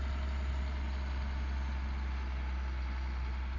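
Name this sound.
dump truck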